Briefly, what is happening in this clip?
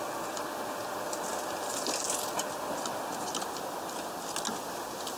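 A great tit pecking and rummaging among seed at a feeder.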